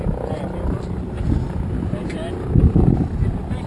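Low steady hum of a motor tender's engine, with wind buffeting the microphone, loudest about three seconds in, and faint distant voices calling across the water.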